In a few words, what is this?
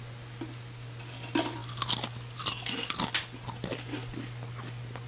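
chewing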